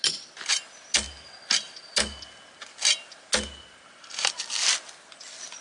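A hammer knocking nails into a timber frame a couple of times, then a clamshell post-hole digger jabbed into the ground: three heavy thuds, each with a short metallic ring from the steel blades, and a brief scrape of soil.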